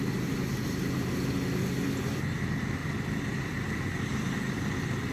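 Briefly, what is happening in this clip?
Propane cooker burner running steadily under a 60-quart pot of water that is heating toward a boil: an even, low sound that does not change.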